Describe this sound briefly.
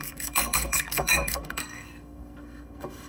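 A fork beating eggs in a ceramic bowl.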